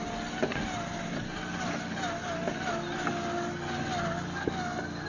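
Traxxas TRX-4 Defender RC truck's electric motor and geared drivetrain whining, the pitch dipping and recovering every half second or so as the throttle is worked, with a few sharp clicks or knocks.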